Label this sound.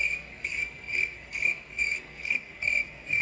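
chirp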